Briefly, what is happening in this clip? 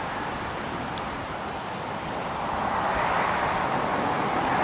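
A car passing by on the road.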